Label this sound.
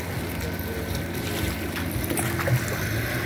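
motorboat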